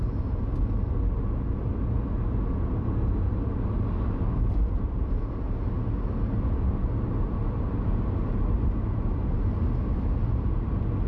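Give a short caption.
Car driving along a road, with a steady low rumble of road and engine noise heard inside the cabin.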